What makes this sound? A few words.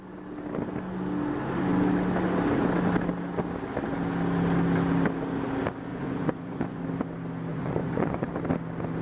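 motorboat engine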